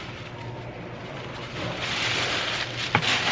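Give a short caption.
Packing noises: paper rustling in a cardboard shipping box, with scattered light knocks and taps as things are handled.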